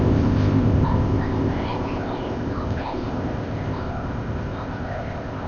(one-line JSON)
{"title": "Coimbra-B, Coimbra, Portugal - Coimbra B train station", "date": "2019-08-07 19:13:00", "description": "trains, kids singing and playing games on the platform, train announcements, people talking", "latitude": "40.22", "longitude": "-8.44", "timezone": "GMT+1"}